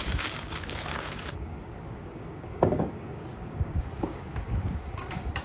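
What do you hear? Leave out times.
Rustling and crinkling of plastic-wrapped groceries being handled inside a canvas tote bag, stopping abruptly.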